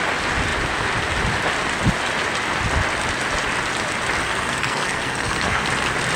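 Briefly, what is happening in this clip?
Heavy rain pouring steadily on a paved alley and its surrounding metal roofs and walls, a dense even patter.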